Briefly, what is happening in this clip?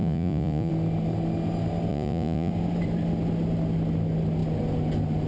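Race car engine heard from inside the cockpit at racing speed.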